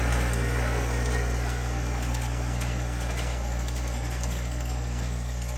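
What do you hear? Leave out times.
John Deere sub-compact tractor's diesel engine running steadily under the load of a roller crimper, slowly fading as the tractor moves away.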